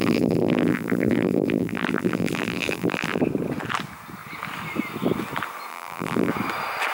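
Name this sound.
footsteps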